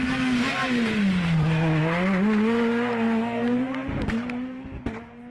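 Rally car engine passing close and loud: the revs fall as it slows for a hairpin bend, then climb again as it accelerates out of the corner and away. The sound fades, then cuts off abruptly near the end.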